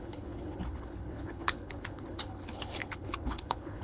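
Photocards being handled and slid into clear plastic binder sleeves: faint, scattered ticks and crinkles of plastic, with a sharper tick about one and a half seconds in and another near the end.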